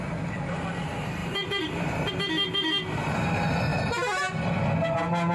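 Vehicle engine and road noise droning steadily while a vehicle horn sounds a series of short toots, some changing pitch, between about one and two and a half seconds in. A long steady horn-like tone sets in near the end.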